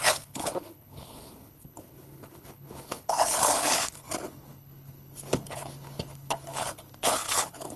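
Trowel scraping excess wet mortar from around the base of a cast concrete column: a string of short, irregular scrapes, the longest about three seconds in.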